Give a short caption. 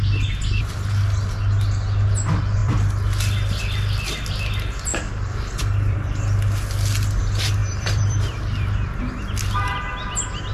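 Rocks clicking against each other a few times as they are handled, over a steady low hum, with birds chirping.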